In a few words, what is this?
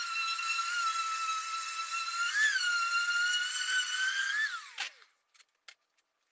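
power sander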